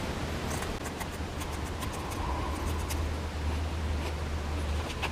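Scissors snipping through fibreglass mat, with the mat rustling as it is handled: a scatter of faint, short, crisp snips over a low steady hum.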